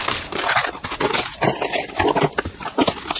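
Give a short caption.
Unboxing noise: a cardboard box sleeve is slid open and plastic-wrapped vacuum bags are pulled out and handled, giving a scatter of faint, irregular plastic rustles and small cardboard taps.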